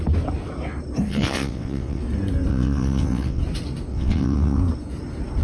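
Basset hound shaking her head, long ears flapping in one loud burst about one and a half seconds in. She then makes two low, drawn-out grumbling sounds as she rolls onto her back on a carpet.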